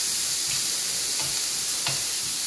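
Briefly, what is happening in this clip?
Chopped vegetables frying in butter and garlic paste in a stainless steel frying pan.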